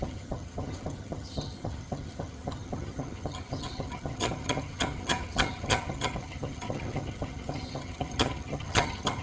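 Wire balloon whisk beating a thin batter by hand in a glass bowl to work out lumps. It swishes in a steady rhythm of about four strokes a second, with a quick run of sharp clicks of the wires against the glass about halfway through and again near the end.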